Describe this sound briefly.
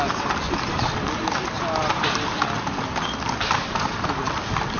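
Racehorses walking, their hooves clip-clopping at an unhurried pace, over a steady murmur of crowd voices.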